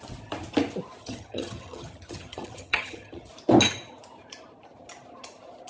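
A woman's short, breathy puffs and sniffs while eating, several at uneven intervals, the loudest about three and a half seconds in.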